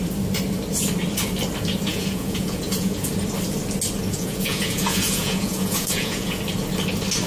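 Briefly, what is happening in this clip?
Eggs frying in hot oil in a pan, a steady sizzle.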